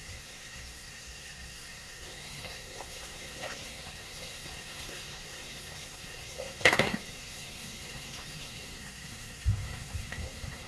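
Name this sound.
simmering pot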